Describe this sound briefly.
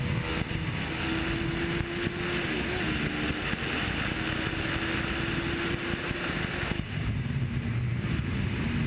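Ducati 1098's L-twin engine heard from on board at racing speed, its pitch climbing and dropping again and again as the bike accelerates, shifts and brakes, over a steady rush of wind.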